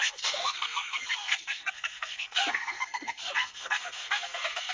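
High-pitched human laughter, loud and continuous, in quick repeated bursts.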